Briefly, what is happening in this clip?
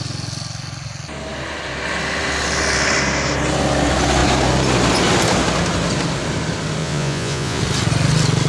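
Small motorcycle engines running close by on the road, mixed with traffic and wind noise from moving along.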